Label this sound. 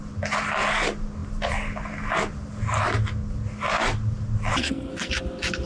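dog brushing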